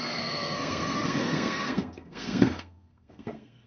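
Ryobi 18-volt cordless drill boring through thin sheet metal: a steady whine that stops about two seconds in, then a short second burst.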